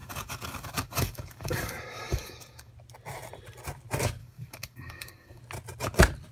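Cardboard parcel being opened with a utility knife: the blade scraping and slitting the tape, cardboard rustling, and several sharp knocks, the loudest near the end.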